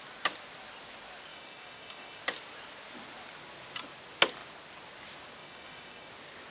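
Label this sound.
swing mechanism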